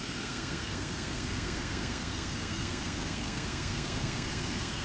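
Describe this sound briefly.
Bottling-line machinery running: a steady, loud mechanical noise with a faint high whine that comes and goes.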